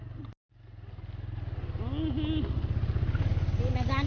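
Small motorcycle engine running with a steady low pulse while being ridden on a dirt trail. It cuts out for an instant about half a second in, then comes back and grows louder. A voice is heard briefly around the middle.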